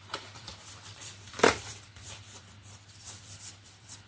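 A deck of reading cards being handled and shuffled by hand: scattered light card slaps and flicks, the loudest about one and a half seconds in and a quick run of them near the end, over a faint steady low hum.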